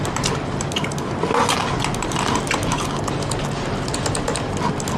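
Laptop keyboard being typed on in quick, uneven runs of key clicks, with one sharper, louder clack a little over a second in.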